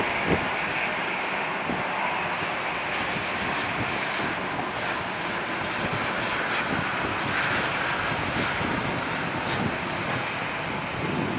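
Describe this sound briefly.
Twin turboprop engines and propellers of an ATR 72 on final approach, a steady drone with a faint whine, continuing as the aircraft comes in to land.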